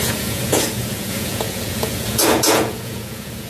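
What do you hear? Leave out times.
Indian ringneck parrot feeding on a fresh green corn cob: its beak crunches kernels and tears at the husk in short scraping, rustling bursts over a steady low hum.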